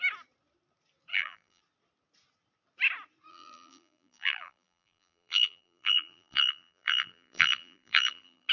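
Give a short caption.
Female grey francolin calling.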